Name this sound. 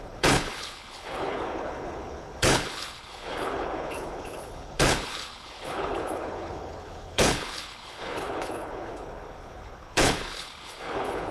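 pistol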